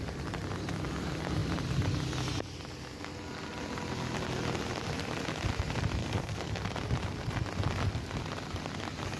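Heavy rain falling, with dense drops striking an umbrella held overhead, over a low steady rumble of wind. The level drops suddenly about two and a half seconds in, then builds back up.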